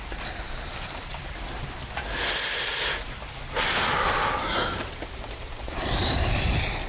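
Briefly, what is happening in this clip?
A person breathing audibly.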